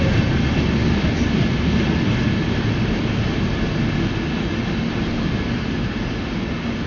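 Vienna U-Bahn train pulling out of an underground station, its running noise fading steadily as it leaves.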